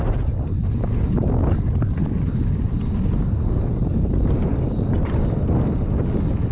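Wind buffeting the action camera's microphone as a 2019 Specialized Stumpjumper alloy 29 mountain bike runs fast down a dirt trail, with the tyres rolling over loose dirt and stones and short clicks and rattles from the bike over the bumps.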